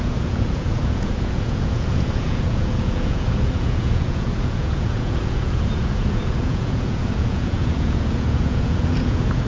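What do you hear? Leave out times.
Wind buffeting the microphone outdoors, a steady low rumble with no distinct events.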